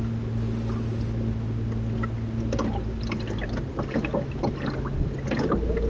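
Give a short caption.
Lake water lapping and splashing against the side of a small moving boat.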